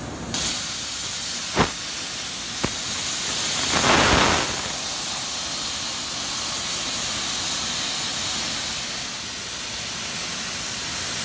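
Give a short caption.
Plasma cutting torch on a robotic bevel head, hissing steadily as it cuts a bevel into a metal dome.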